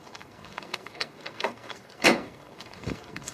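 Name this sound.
knock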